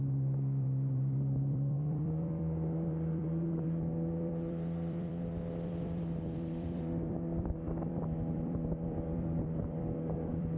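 Jet ski engine running under way, a steady drone that steps up in pitch about two seconds in as engine speed rises, then holds. Water spray hisses along the hull beneath it.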